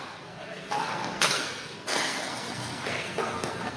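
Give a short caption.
Pickleball paddles hitting a hard plastic ball during a doubles rally: sharp pops at irregular intervals, some close together in quick exchanges. Voices of players and people nearby talk throughout.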